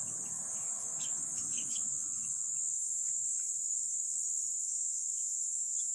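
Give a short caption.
Insects droning in a loud, steady high-pitched chorus, with scattered short bird chirps.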